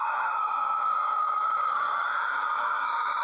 Speech > Solo speech
ryk - scream
recorded at mobil phone
phone, scream, voice